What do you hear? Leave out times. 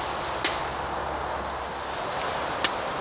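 Sharp metal clicks and taps from a Feuerhand hurricane lantern being handled just after lighting.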